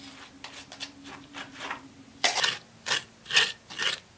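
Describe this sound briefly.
A pointed steel trowel scraping and spreading wet, gritty sand paste over end-grain wood bricks against stone, in short repeated strokes.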